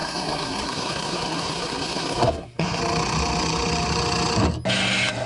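Benchtop drill press running, its bit boring dowel holes into small walnut pieces: a steady motor whir with a thin high tone. It drops out briefly twice, about two and a half seconds in and again near five seconds.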